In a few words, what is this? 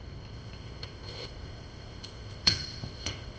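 eating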